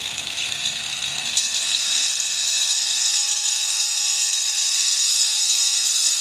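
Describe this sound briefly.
Angle grinder with a SHARK diamond rescue/utility blade running at full speed with a steady high whine.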